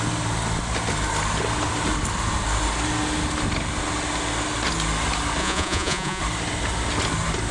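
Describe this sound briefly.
Mini excavator's diesel engine running steadily while the machine tracks and swings its boom, with scattered knocks and clatter.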